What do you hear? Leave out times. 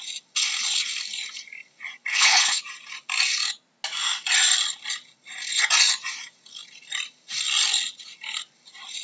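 Jaguar vocalising.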